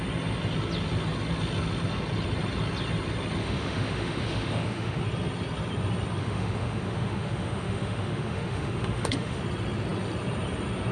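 A steady low hum like a motor running at a distance, unchanging throughout, with a faint high whine over it and a single sharp click about nine and a half seconds in.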